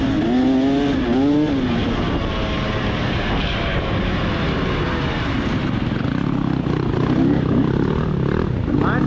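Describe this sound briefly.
Off-road dirt bike engine under hard acceleration, its pitch climbing and dropping back again and again as the rider shifts through the gears, with other bikes' engines running close by.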